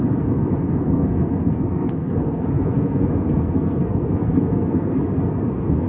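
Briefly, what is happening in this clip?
Steady cabin noise of a jet airliner in cruise flight: an even, low rush of engine and airflow noise.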